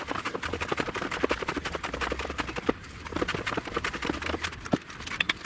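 Quick, irregular metal clicks and clinks as a large three-jaw lathe chuck is worked by hand, its jaws opened with the chuck key and a piece of steel drill pipe brought up to them.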